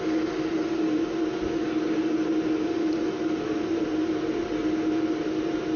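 A steady electrical or fan-like hum, one low tone with a fainter higher one, over an even hiss.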